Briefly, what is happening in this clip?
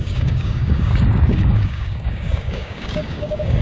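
Spade digging into turf and soil, with scattered scrapes and knocks of the blade, over a heavy low rumble of wind on the microphone.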